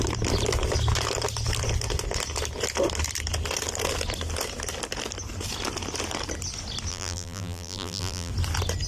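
Plastic film crinkling and crumpling as it is peeled off a pot and bunched up by hand. The crackling is busiest over the first half and thins out toward the end.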